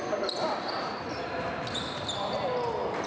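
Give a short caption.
A basketball bouncing on a hardwood gym floor as it is dribbled, amid players' indistinct shouts and calls.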